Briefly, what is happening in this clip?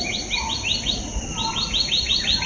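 Forest birds calling with many short, falling chirps over a steady, high insect drone.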